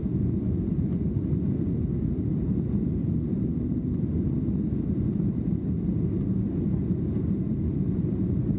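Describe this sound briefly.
Steady, low cabin roar of a Boeing 737-400 on final approach with flaps extended: engine and airflow noise heard inside the cabin. It holds even throughout.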